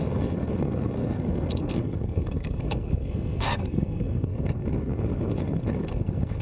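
Airflow buffeting the microphone of a camera mounted on a rigid-wing hang glider in flight: a loud, steady low rush of wind noise, with a few light clicks and one brief sharp crackle about three and a half seconds in.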